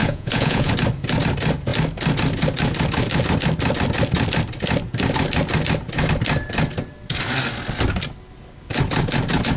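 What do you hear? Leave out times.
Manual typewriter typing in rapid key strikes.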